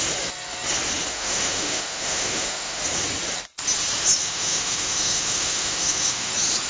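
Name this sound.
metal lathe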